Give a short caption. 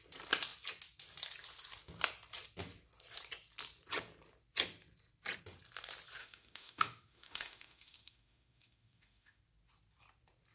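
Bead-filled clear slime being stretched, folded and squeezed by hand, making sticky squelches and quick crackling clicks and pops in irregular clusters, with two short lulls.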